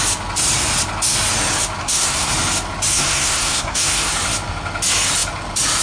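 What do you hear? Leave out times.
Compressed-air spray gun spraying finish onto carved wood.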